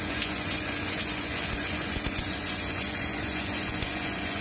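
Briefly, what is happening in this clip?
Electric arc welding a vertical (3F) fillet test weld on steel plate: a steady crackling hiss from the arc, with a low steady hum underneath.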